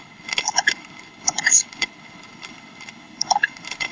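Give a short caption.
Computer mouse clicking: faint, sharp clicks at irregular moments, some single and some in quick runs of two to four, as points are picked with a drawing tool.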